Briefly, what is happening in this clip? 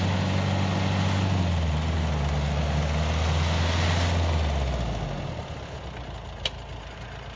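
Jeep Cherokee XJ's 2.5-litre VM Motori turbo-diesel engine running steadily under load as it drives through mud.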